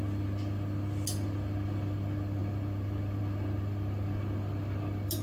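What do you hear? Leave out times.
Steady low hum with a few faint clicks.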